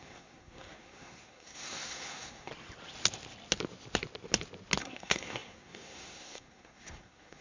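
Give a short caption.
A knife working a freshly cut green stick.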